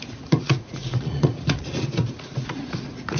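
Wera Kraftform Kompakt torque screwdriver tightening a terminal screw on an RCBO: faint irregular scratching and ticking of the bit turning in the screw head and the hands working the breaker. A sharper click right at the end, the torque limiter slipping as the set torque is reached.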